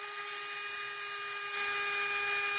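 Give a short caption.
Handheld electric trim router running under load with a steady high-pitched whine as it cuts a groove in a laminate-faced door panel.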